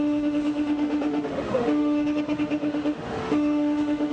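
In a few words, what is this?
saxophone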